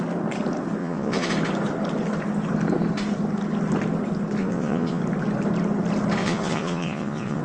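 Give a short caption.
Water splashing and trickling along a kayak's hull as it moves on the lake, over a steady low hum.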